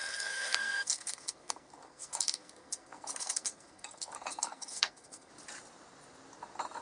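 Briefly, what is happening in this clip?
Metal workshop parts being handled: scattered clinks and knocks of steel pieces on a bench.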